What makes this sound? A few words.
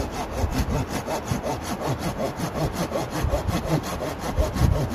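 hand saw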